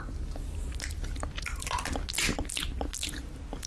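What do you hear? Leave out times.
Close-miked wet mouth and lip sounds, many short crackly clicks, mixed with taps and clicks from handling a metal lipstick tube.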